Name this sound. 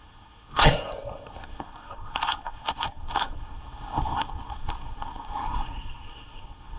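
air rifle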